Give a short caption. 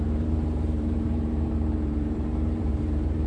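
A wooden fishing boat's engine running steadily while the boat is under way: a loud, even drone with a low hum.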